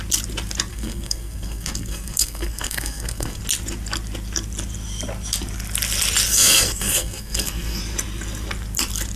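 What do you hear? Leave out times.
Close-miked chewing of crispy fried chicken: sharp crunches now and then and a few bursts of crackly chewing, over a steady low hum.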